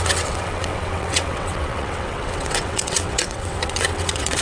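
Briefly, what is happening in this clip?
Thin clear PET plastic from a cut-up gallon water jug crinkling and crackling as it is handled and bent, with many irregular sharp clicks. A steady low hum runs underneath.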